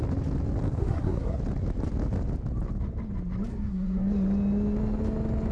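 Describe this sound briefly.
Twin-turbo Audi R8 V10 time-attack car lapping at speed, heard from a camera on its flank: heavy wind rush on the microphone over the engine.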